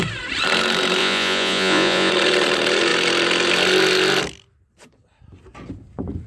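Cordless impact drill driving a screw into a composite deck board: the motor spins up, runs steadily and loudly for about four seconds, then stops. A few footsteps on the wooden deck follow.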